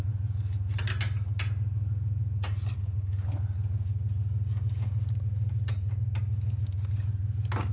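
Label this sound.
truck engine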